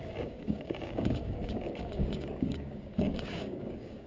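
Footsteps crunching and scuffing on gravel and broken brick rubble, with the rustle of clothing and gear, and a louder scrape about three seconds in.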